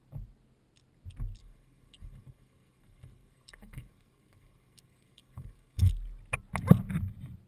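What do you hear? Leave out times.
Lake water lapping and slapping irregularly against the small hull of a drifting RC tug boat, with scattered knocks against the hull.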